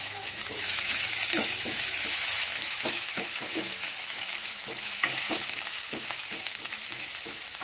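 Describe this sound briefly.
Chilli powder, ginger-garlic paste and green chillies sizzling in hot oil in a non-stick frying pan while a spatula stirs them, scraping and tapping against the pan many times.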